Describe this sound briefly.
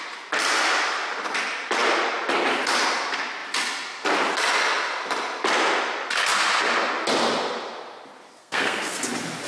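Hockey puck being saucer-passed back and forth between two sticks.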